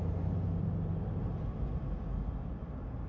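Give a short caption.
City traffic and road noise heard from a microphone on a car's roof.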